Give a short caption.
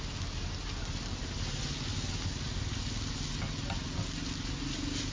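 Egg mixture sizzling on a large flat iron griddle as a metal spatula stirs and scrapes it, with a few light taps of the spatula. A steady low rumble runs underneath.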